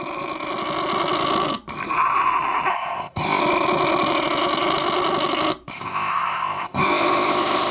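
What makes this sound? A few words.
dog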